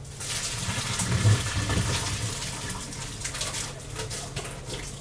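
Water running into a sink, starting about half a second in, strongest for a second or two, then gradually easing.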